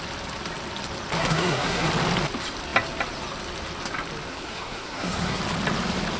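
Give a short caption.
Tomato-and-onion masala sizzling steadily in a large cooking pot.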